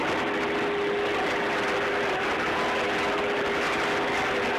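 Bobcat skid-steer loader's engine running loud and steady, heard from inside the cab, with a steady whine.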